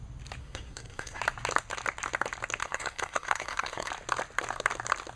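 A small group of people applauding, the clapping starting about half a second in and carrying on steadily.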